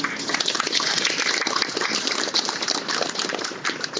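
Audience clapping, a dense patter of many hands that thins out near the end.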